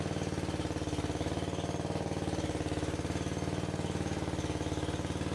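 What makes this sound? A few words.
tractor engine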